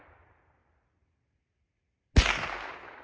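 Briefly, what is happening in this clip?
Three shots from a Winchester Model 77 semi-automatic .22 Long Rifle rifle.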